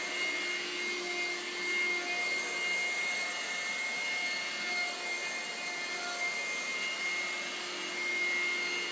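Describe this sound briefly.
Vacuum cleaner running steadily with a high whine while its nozzle is drawn over a dog's coat; the lower note shifts now and then.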